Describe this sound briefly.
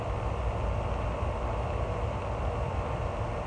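A steady mechanical hum with a low rumble, like an engine or motor running without change.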